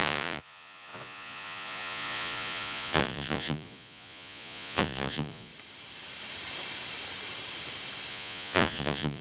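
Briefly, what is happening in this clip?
Pneumatic cable insulation stripping machine cycling.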